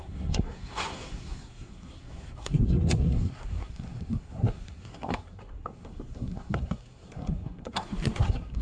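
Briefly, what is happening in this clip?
Gusty wind buffeting the microphone as a low, uneven rumble, with scattered knocks and clicks from handling the rod and baitcasting reel.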